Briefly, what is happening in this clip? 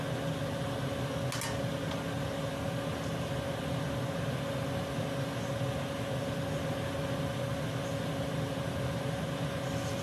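Steady electric hum of a kitchen exhaust fan, a low drone with a constant tone.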